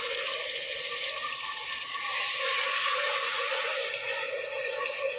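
Ginger-garlic paste sizzling loudly in hot oil with fried onions in a steel pot as it is stirred, a dense steady hiss that drops off sharply near the end.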